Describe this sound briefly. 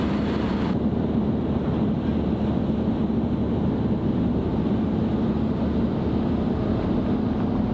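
Diesel truck engines running steadily under load as a pickup in four-wheel-drive low slowly tows a semi-truck to bump-start it.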